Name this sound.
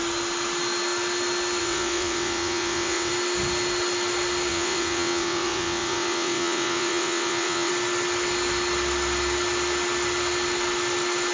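power tool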